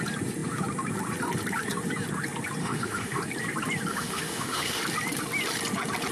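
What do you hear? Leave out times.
Water trickling and dripping from a wet mesh fishing net as it is handled and untied.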